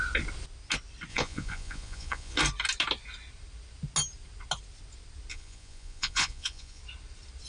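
Irregular metallic clicks and clinks of a socket wrench and the steel fuel-filter retainer being undone and lifted off, the loudest about two seconds in.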